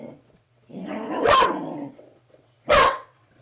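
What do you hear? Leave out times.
A spaniel growling and barking at a toy helicopter: long, rough growls broken by about five short, sharp barks, a warning at an unfamiliar object.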